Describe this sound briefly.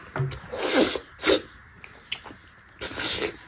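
Close-up eating sounds of ripe jackfruit bulbs: wet chewing, lip smacks and sucking slurps in short irregular bursts.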